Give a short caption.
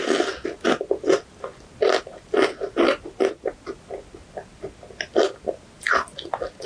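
Close-miked eating sounds: a person biting and chewing.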